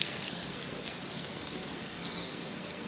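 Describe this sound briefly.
Thick shoyu-and-sugar marinade poured from a glass measuring cup onto raw chicken thighs in a plastic tray.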